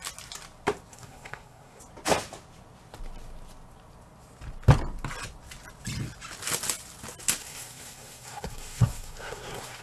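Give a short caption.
Trading cards and their packaging being handled on a table.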